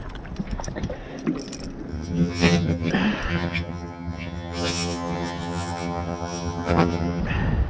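Several sharp knocks and metallic clicks as a freshly landed fish and the metal gear are handled in a small aluminium boat, over a steady low rumble of wind.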